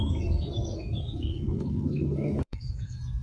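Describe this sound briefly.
Several songbirds chirping and twittering.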